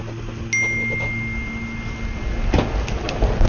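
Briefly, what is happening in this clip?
A phone notification chime.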